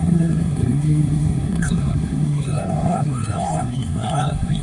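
Baby monkey whimpering: three or four short rising-and-falling cries in the second half, over a steady low rumble.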